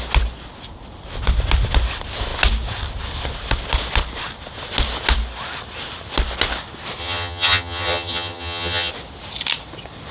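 Knife blade stabbed repeatedly down into a stick of wood, an irregular run of sharp knocks and cracks as the wood splits into thin kindling pieces, the loudest crack near the end.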